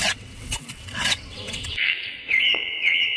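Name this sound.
bird and trowel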